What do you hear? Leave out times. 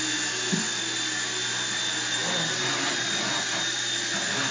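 Align T-Rex 100 micro RC helicopter in flight: the steady, high-pitched whine of its small electric motor and spinning rotor.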